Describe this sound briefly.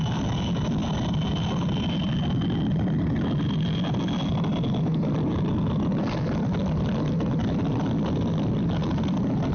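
Jet truck turbine engines running at the starting line: a loud, steady roar.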